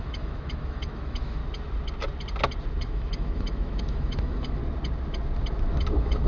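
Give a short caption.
Car engine and tyre noise heard from inside the cabin while driving along a city road, with a steady light ticking throughout.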